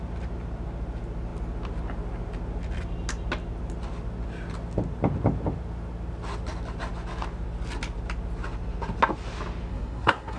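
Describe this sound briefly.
Scattered knocks and clanks of hand work on a sailboat's rudder and rudder stock as it is worked to drop out of the hull.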